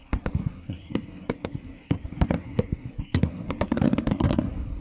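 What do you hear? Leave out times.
Rapid-fire starmine barrage of aerial firework shells launching and bursting in quick succession: a dense run of booms and cracks over a rolling rumble, with several falling whistles through the first two-thirds.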